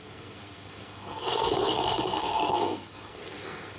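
A person slurping a drink from a glass mug: one noisy slurp about a second and a half long, starting just over a second in.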